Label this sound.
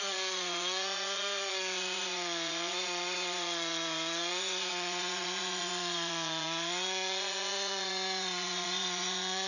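chainsaw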